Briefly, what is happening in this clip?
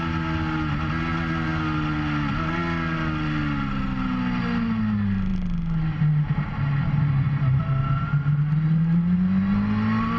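Suzuki GSX-R600 K4's inline-four engine with an aftermarket Werx exhaust, heard from on board while riding at moderate revs.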